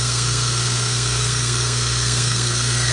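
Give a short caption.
Belt grinder running with a steady motor hum while a knife's handle scales are ground against the abrasive belt at the contact wheel.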